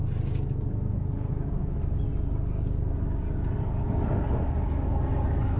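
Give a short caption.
Steady low rumble.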